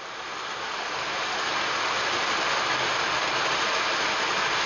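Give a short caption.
Steady rain hiss fading in from silence.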